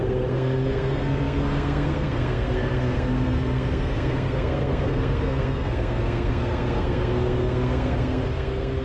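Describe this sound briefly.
Suzuki Bandit 1200's inline-four engine running steadily under way, heard from on board the motorcycle with road noise.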